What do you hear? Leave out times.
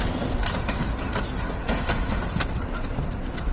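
Rumbling cabin and road noise of a vehicle moving on a slushy, snow-covered highway.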